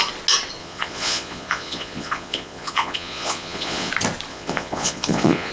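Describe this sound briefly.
Chewing food close to the microphone, with sharp clinks of cutlery against a dish now and then.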